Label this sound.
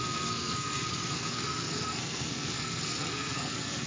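aircraft engine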